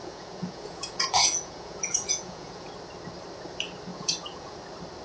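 Metal fork clinking against a stainless steel pot a few times while stew is scooped out, the loudest clink a little over a second in.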